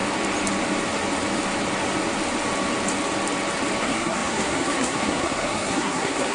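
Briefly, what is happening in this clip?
Batter cooking in hot oil in the cups of a cast-iron ponganalu (paniyaram) pan: a soft, steady sizzle with scattered faint pops, over a steady low hum.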